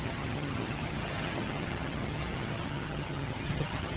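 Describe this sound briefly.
Steady wash of surf on a beach with wind on the microphone.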